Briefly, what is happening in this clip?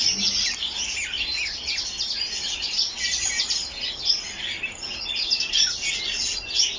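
A songbird chirping and twittering without a pause, a quick run of short, high notes.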